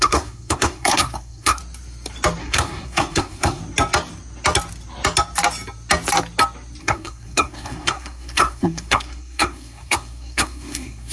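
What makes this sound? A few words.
bamboo cutting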